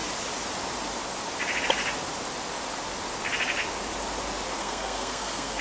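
An animal's short, buzzy trill, about half a second long, repeating about every two seconds over a steady background hiss, with a single sharp click about one and a half seconds in.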